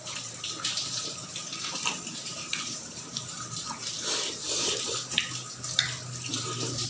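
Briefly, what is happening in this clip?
Close-miked eating by hand: fingers squishing and mixing soft cooked rice with curry on a steel plate, and wet chewing, made up of many small clicks and squelches.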